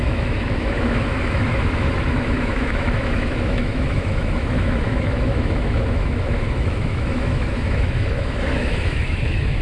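Wind rushing over the microphone and mountain-bike tyres rolling on a sandy dirt track, a loud steady rumble.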